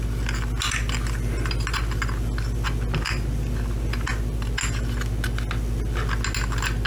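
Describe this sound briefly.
Irregular small clicks and taps of metal and plastic parts being handled and fitted around the clutch side of a Stihl 025 chainsaw, a few of them sharper, over a faint steady hum.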